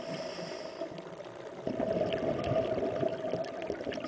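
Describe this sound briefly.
Water sloshing and bubbling against an underwater camera.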